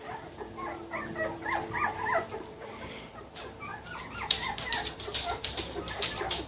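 Puppy whimpering in many short, high squeaks and yips, scattered and irregular, with a run of light clicks and rustles in the second half.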